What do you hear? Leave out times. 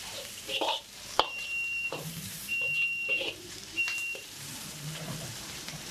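Chicken with shredded cabbage, carrot and bell pepper sizzling in a hot wok as it is stir-fried, with a metal spatula scraping and clanking against the pan.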